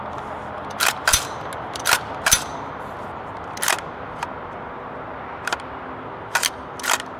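AR-15 action worked by hand: a series of sharp metallic clacks from the charging handle and bolt, some in quick pairs. The bolt is not locking back on the empty SGM magazine, whose follower does not quite reach the bolt catch.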